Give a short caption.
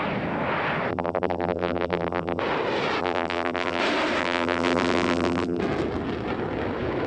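Jet engine noise of a Saab JA-37 Viggen, its Volvo RM8B turbofan, as the fighter flies a display pass.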